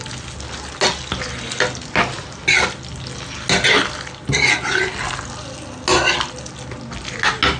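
Metal spoon stirring thick chicken-and-vegetable pie filling in a non-stick frying pan, scraping and knocking against the pan in irregular strokes about once a second, over a faint sizzle from the hot pan. The thickener is being stirred into the filling.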